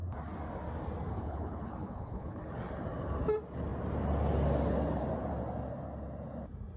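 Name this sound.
lorry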